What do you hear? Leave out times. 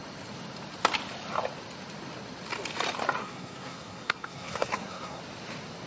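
Asian elephant feeding on leafy green fodder.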